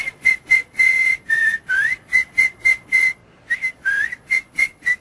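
A man whistling through his lips: a string of about twenty short, clear notes on nearly one pitch, some held a little longer and a few sliding up into the note.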